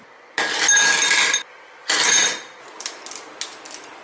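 Ice cubes dropped into a glass tumbler in two lots, clattering and clinking with a ringing glassy tone, the first lasting about a second and the second shorter; a few light clicks follow.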